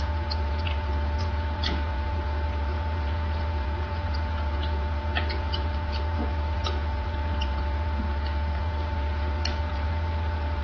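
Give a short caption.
Sheet of origami paper crinkling and ticking as it is folded and creased by hand, in short irregular crackles over a steady low electrical hum.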